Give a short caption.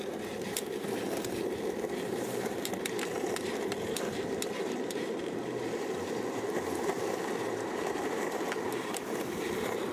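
Longboard wheels rolling fast on asphalt, a steady rolling roar mixed with wind rushing over the microphone.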